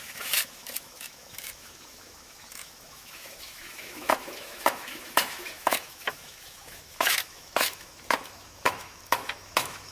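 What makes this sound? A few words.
wood chopping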